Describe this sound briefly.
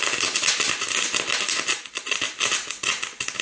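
A small ritual fire in a glass bowl.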